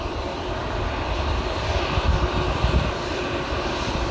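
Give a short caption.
Jet engines of a Boeing 787-8 Dreamliner running steadily as the airliner rolls along the runway.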